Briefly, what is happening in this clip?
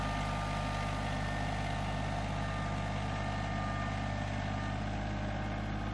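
TYM T25 compact tractor's three-cylinder diesel engine running steadily at an even, low speed.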